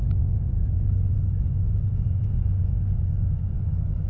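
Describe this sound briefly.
Coach bus driving at road speed, heard from inside the passenger cabin.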